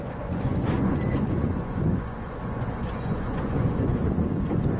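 Steady low rumble of a fishing trawler's engine mixed with wind noise on the microphone, with a few faint clicks.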